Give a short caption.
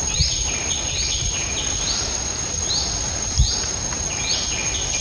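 Outdoor forest ambience.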